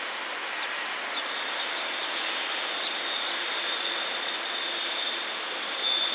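JR Freight EF210 electric locomotive hauling Chiki flat wagons loaded with steel rails, approaching slowly on a curve: a steady noise of wheels on rail that slowly grows louder, with a thin high squeal from about a second in, joined by a second, higher tone near the end. One sharp click right at the end.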